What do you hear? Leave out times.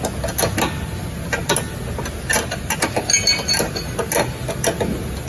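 Ratcheting wrench clicking in quick runs of ticks as a nut on a car's front suspension arm is turned, over a steady low hum.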